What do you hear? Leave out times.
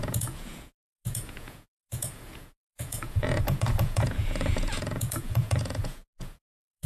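Bursts of clicking and tapping on a computer mouse and keyboard, in clusters broken by short silent gaps.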